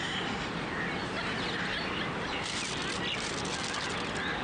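Birds chirping over steady outdoor background noise, with a short patch of crinkling from a chocolate wrapper being handled about two and a half seconds in.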